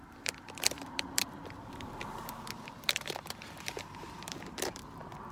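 Irregular sharp crackles and crinkles as a toddler eats crisps: crunching and the rustle of the snack.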